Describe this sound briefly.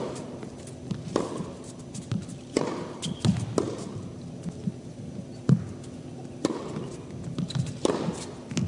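Tennis rally on an indoor hard court.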